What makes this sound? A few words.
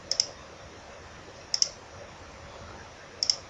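computer mouse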